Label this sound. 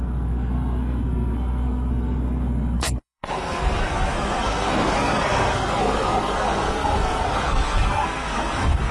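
wind noise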